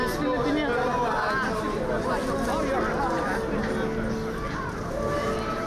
Broad Street, Reading, UK - Christmas on Broad Street Soundwalk (West to East)
A short soundwalk from the pedestrianised section of Broad Street in Reading from west to east, passing the Salvation Army band, buskers, small PAs on pop-up stalls and RASPO steel pan orchestra. Binaural recording using Soundman OKM Classics and windscreen 'ear-muffs' with a Tascam DR-05 portable recorder.